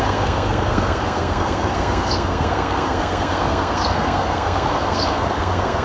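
Steady rush of a shallow mountain river running over riffles. A bird gives a short, high, downward chirp four times.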